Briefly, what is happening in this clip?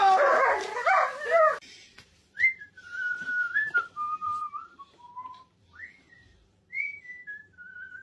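A vacuum cleaner running with a steady hum while a man lets out loud, strained cries with the hose at his face.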